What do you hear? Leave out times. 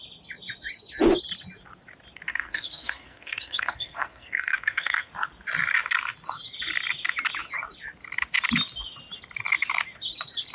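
Songbirds chirping and singing.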